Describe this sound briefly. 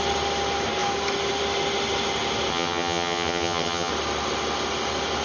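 John Deere compact tractor's diesel engine running under hydraulic load as its 485A backhoe boom and bucket are moved.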